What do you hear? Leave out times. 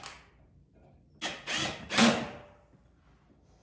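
Ryobi 18V cordless drill driver driving screws into wood in short bursts.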